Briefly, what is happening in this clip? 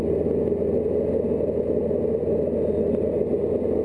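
Diamond DA40 light aircraft's piston engine and propeller running steadily in flight, a loud, even drone heard from inside the cockpit.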